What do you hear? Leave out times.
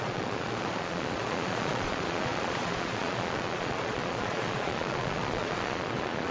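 Heavy ocean surf breaking and churning over rocks and driftwood.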